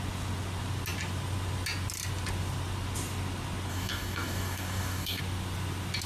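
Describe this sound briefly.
Scattered sharp metallic clicks from a click-type torque wrench being set and used to tighten the front brake caliper bolts.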